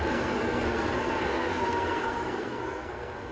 Soundscapes > Urban
A Tram driving by at high speed in Hervanta/Hallila, Tampere. Some car traffic or wind may be heard in the background. The sound was recorded using a Samsung Galaxy A25 phone
Drive-by, field-recording, Tram